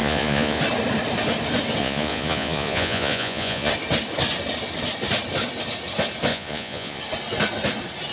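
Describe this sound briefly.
Express train of LHB passenger coaches passing close at speed.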